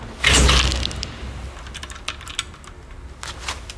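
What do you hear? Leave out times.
An old reflector-flash camera firing.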